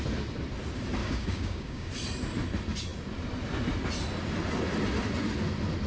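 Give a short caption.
Loaded coal train's hopper cars rolling past.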